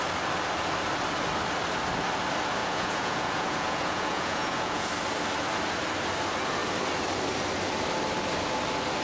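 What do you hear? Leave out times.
Ice-making plant running: a steady, loud rushing noise of plate ice machines and their refrigeration equipment at work, with faint steady humming tones under it.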